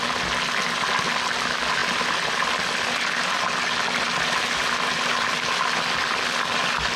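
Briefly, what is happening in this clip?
Starch-coated pollock pieces frying in hot vegetable oil, a steady sizzle.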